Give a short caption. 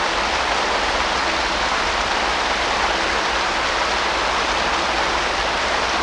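Steady hiss of recording noise with a faint low hum and no other sound.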